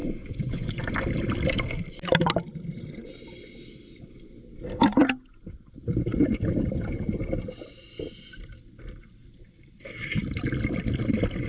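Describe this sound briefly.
Water sloshing and gurgling, heard underwater through a submerged camera.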